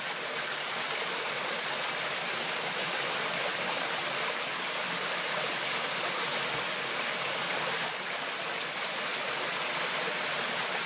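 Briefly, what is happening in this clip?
Steady rushing of flowing water, like a forest stream, that shifts slightly in level a few times.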